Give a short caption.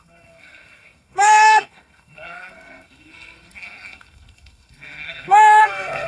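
Zwartbles sheep bleating as the flock runs out through the gate. There are four high-pitched bleats.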